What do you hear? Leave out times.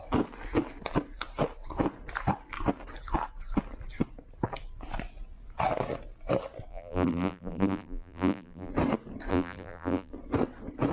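Crunching and chewing of a block of ice coated in matcha tea powder.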